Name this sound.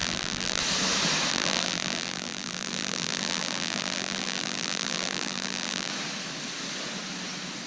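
waves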